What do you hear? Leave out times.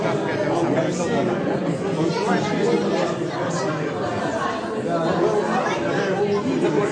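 Crowd chatter: many overlapping conversations at once in a room full of people, steady throughout, with no single voice standing out.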